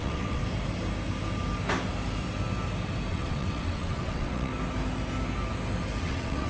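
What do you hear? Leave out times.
TIG welding on stainless steel pipe: a steady hum with the hiss of the arc.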